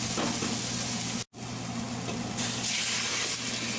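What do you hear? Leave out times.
Diced squash and peppers sizzling in olive oil in a stainless steel pot, stirred with a wooden spoon.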